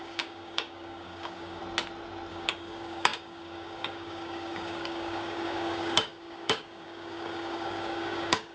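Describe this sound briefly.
Hand hammer striking a red-hot wrought-iron bar on the anvil, bending it around a square bar to form a collar.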